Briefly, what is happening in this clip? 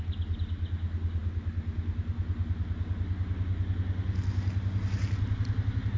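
Diesel locomotive engine approaching the crossing: a steady low throbbing drone that grows gradually louder.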